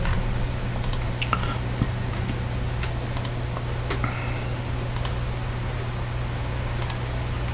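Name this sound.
mouse click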